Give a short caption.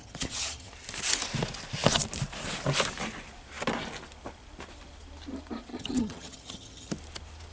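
Cardboard vinyl record jackets being flipped through in a plastic bin.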